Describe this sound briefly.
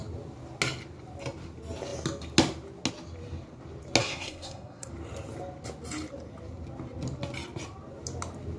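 A metal spoon and fork clink and scrape against a plate of rice, with irregular taps throughout.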